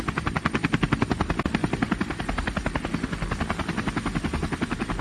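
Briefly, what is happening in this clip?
DJI Phantom 2 quadcopter's propellers and motors, heard close from the on-board GoPro, making a steady, fast-pulsing buzz as the drone descends slowly in failsafe auto-landing.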